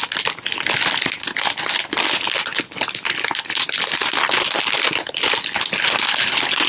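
Packaging crinkling and rustling in irregular crackles as a mailed package is opened and handled by hand.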